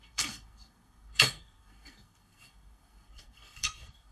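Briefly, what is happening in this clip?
A long-handled metal digging tool striking stony soil and rubble in a post hole.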